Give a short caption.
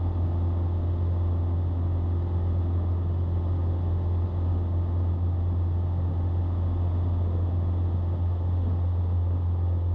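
Cabin noise of a single-engine propeller plane in flight: the engine and propeller make a loud, steady drone with a strong low hum, unchanging throughout.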